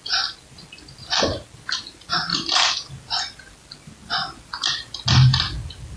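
A cat crunching dry kibble, an irregular series of crisp crunches about two a second, with one louder crunch and a dull knock a little past halfway.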